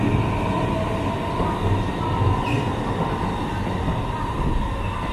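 Keihin-Tohoku Line E233-series electric commuter train at a station platform, a steady hum with high whining tones, starting to pull out near the end.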